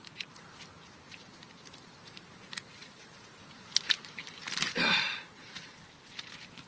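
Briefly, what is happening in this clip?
Small wet clicks and squelches as bloody hands handle flesh.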